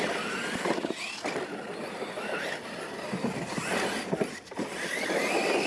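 Losi LMT radio-controlled monster trucks racing on dirt. Their electric motors whine, rising and falling in pitch with the throttle, over the scrabble of tyres on loose dirt, with knocks as the trucks land off the jumps.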